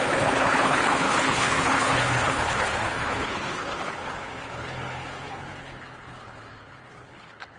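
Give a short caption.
Dacia Duster SUV driving.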